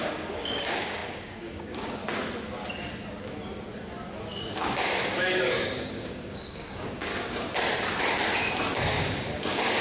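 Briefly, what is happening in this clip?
Squash rally: repeated sharp hits of the ball against rackets and the walls, with the players' footwork on the court floor, ringing in a large hall, over a murmur of voices.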